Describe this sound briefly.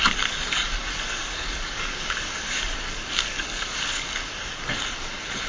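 Red plastic sit-in kayak dragged by its bow over dry leaf litter and twigs, with irregular crunching and rustling over a steady hiss.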